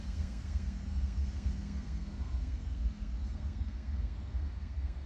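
Container freight train's wagons rolling away over the track, a steady low rumble. A faint hum over it fades out about two and a half seconds in.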